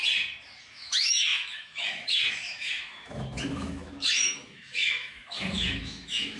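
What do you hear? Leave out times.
Caged finches, goldfinch and canary, chirping.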